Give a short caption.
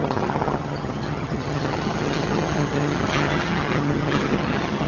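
ALCO diesel locomotive's engine running steadily as it hauls a freight train toward the listener, a low rumble under a broad wash of outdoor noise.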